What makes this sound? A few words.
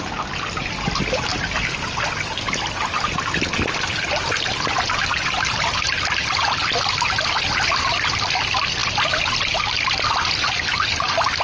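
water feature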